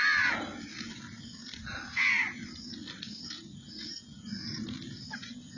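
Crows cawing in the trees: two loud caws about two seconds apart, followed by fainter, shorter calls.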